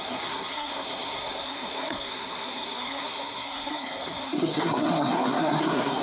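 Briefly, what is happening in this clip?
Underwater breathing of a scuba diver through a regulator.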